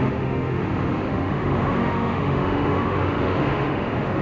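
Steady engine and road noise from a moving motor vehicle, a constant low rumble with no change in pitch.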